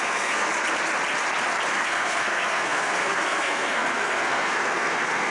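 Audience applauding steadily, dense clapping from a large crowd.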